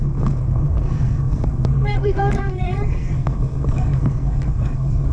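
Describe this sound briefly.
Wind buffeting the microphone of a camera riding along on a mountain bike, a steady low rumble mixed with tyre noise over grass and leaves.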